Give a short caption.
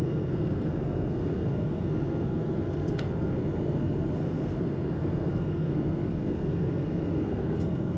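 Steady in-flight cabin noise from a window seat over the wing of a Boeing 737-800: a dense, low rush of the CFM56 engines and airflow, with a faint steady high whine above it.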